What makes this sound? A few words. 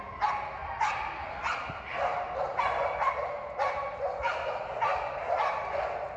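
dog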